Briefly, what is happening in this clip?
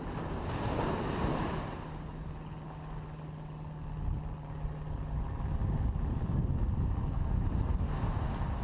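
Small waves breaking and washing up a sandy beach, with wind buffeting the microphone.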